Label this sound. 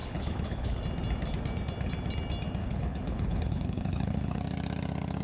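crossing bell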